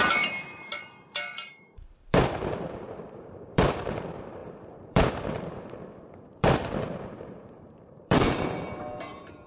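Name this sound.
shotgun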